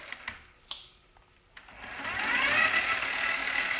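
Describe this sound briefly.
Electric bike's chain-drive motor run up on the throttle in a test after a rear-wheel replacement, spinning the chain and new rear wheel. Each run starts with a rising whine that settles into a steady whine.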